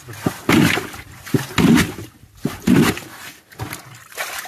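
A hand scooping and splashing water in a small rock pool: three loud sloshing splashes about a second apart, then softer dribbling.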